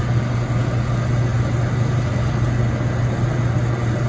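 A machine running steadily: a low hum with an even hiss over it.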